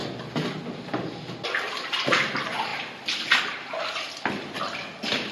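Footsteps on gritty concrete stairs in a bunker stairwell, scuffing about twice a second.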